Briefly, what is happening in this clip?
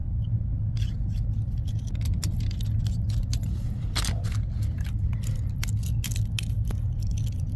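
Plastic fidget pens being handled and fiddled with: scattered sharp clicks and taps of plastic parts, a few louder than the rest, over a steady low hum.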